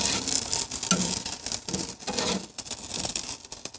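Charcoal grill crackling and sizzling while burger buns are briefly toasted on the grate, with scattered light clicks of a metal spatula and fork on the grill.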